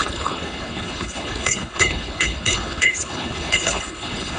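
Metal fork clinking against a glass plate while scooping up food: about six short, ringing clinks in the space of two seconds.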